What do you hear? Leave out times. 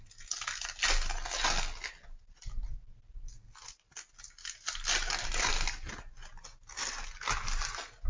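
Foil trading-card pack wrappers crinkling and crumpling as they are gathered up by hand, in several separate bursts. The loudest crinkle.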